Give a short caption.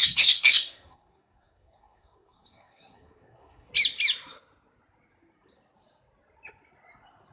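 Parrot squawking.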